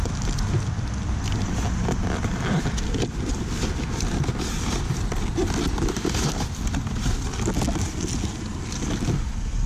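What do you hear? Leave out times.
Cardboard boxes and plastic-wrapped parts being handled and shuffled, with a steady low rumble of wind on the microphone.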